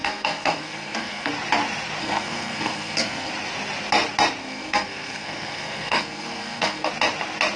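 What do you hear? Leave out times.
Cooked minced meat with its liquid hitting a pan of hot oil and fried onions.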